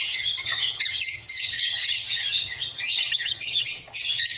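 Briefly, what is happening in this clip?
Pet lovebirds chattering: a dense, almost continuous run of high-pitched chirps and calls in quick succession, broken by brief pauses.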